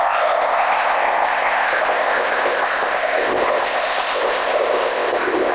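Small waves breaking and washing up on a sandy shore, heard as a steady rushing hiss with no bass.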